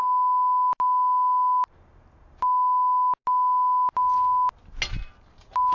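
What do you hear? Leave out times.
Censor bleep.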